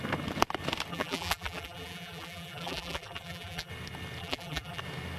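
Grass blades brushing against a camcorder lying in the grass, giving scattered crackles and clicks, thickest in the first couple of seconds, over a low steady rumble.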